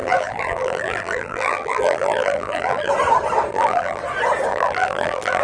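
Many dogs barking together: a continuous, overlapping chorus of barks with no break.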